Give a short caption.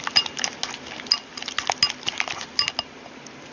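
Clinks and knocks of a bowl and utensils being handled.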